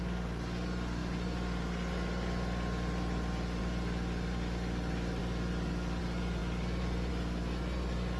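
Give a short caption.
Compact tractor's engine running steadily as the tractor drives along at an even pitch.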